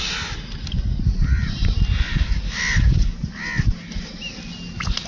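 Crows cawing, about four short calls roughly a second apart, over low rustling and a single thud about three and a half seconds in as a landing net holding a carp is handled on sand.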